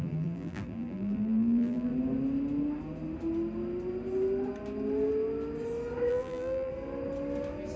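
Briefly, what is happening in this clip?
Class 334 electric multiple unit's traction motors whining as the train pulls away and accelerates, several tones rising steadily in pitch together.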